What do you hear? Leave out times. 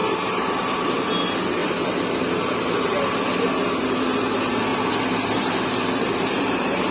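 Busy street ambience: people talking in the background over a steady hum of engine noise from traffic.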